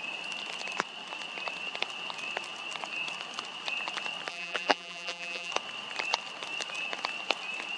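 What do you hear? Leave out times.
A continuous high-pitched pulsing animal chorus, with many scattered sharp clicks throughout.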